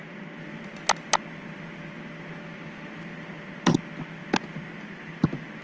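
Computer mouse and keyboard clicks over a faint steady hiss: a quick pair of light clicks about half a second in, then three louder, sharper clicks spaced out through the second half as a word is typed.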